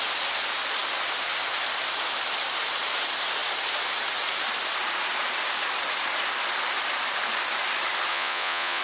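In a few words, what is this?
hiss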